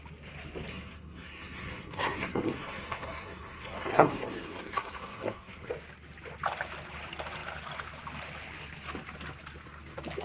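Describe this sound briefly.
Water splashing and sloshing in irregular bursts as tilapia are scooped out of a fish pen with a hand net.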